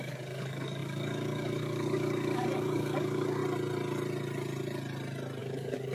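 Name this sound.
scooter engine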